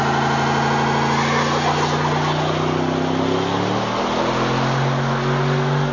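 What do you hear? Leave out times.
A 5.3-litre V8 in an OBS GMC pickup revving hard during a burnout, with the rear tyres spinning and squealing.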